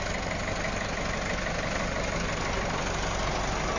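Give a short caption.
OM Cerbiatto truck's diesel engine running steadily at idle while it drives the hydraulic ram that raises the tipper body.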